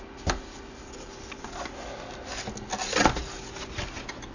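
Large photo print being handled and set aside, paper and cardboard rustling, with a sharp tap about half a second in and a scraping rustle about three seconds in, over a faint steady hum.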